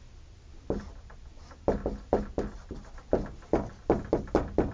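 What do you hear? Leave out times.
Dry-erase marker on a whiteboard.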